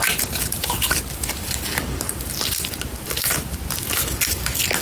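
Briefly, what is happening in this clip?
Thick slime being pulled out of the cells of a clear plastic grid case by hand: irregular sticky tearing and crackling as it pulls away, mixed with sharp clicks and taps of the plastic case.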